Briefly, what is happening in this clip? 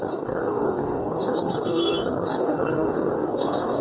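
Steady rushing background noise of the kind distant traffic makes, with brief high chirps now and then.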